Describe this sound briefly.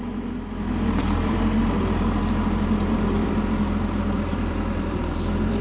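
Diesel engine of a heavy landfill compactor running steadily.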